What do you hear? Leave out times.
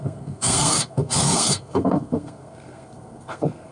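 Cordless drill pre-drilling three pilot holes into a wooden block.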